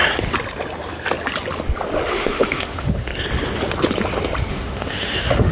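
Small boat hull among marsh reeds: water lapping and small knocks and rustles against the hull, scattered and irregular, with a soft rush of wind or stems brushing about two to three seconds in.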